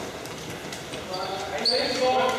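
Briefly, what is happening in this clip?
Floorball game in an echoing sports hall: a steady patter of sharp clicks and knocks from sticks and the plastic ball, with players' shouts and calls throughout.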